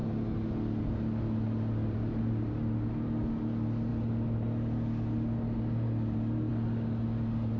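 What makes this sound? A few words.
jet ski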